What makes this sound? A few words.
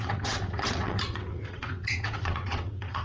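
ratchet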